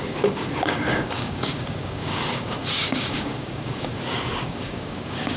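A pencil scratching softly across notepad paper in a series of short drawing strokes, with a few light ticks of the lead touching down.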